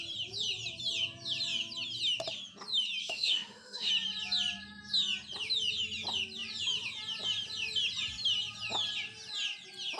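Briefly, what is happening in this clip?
A brood of chicks peeping without pause, many quick, high, falling peeps overlapping, with lower clucking from the hen among them.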